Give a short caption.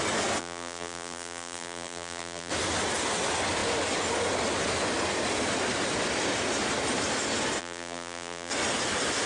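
Double-stack container cars of a BNSF freight train rolling past at close range, with a steady clatter of steel wheels on the rails.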